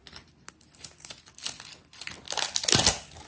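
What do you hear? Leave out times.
Thin plastic candy wrappers and packets crinkling and tearing as they are pulled open by hand, in several bursts with short pauses between.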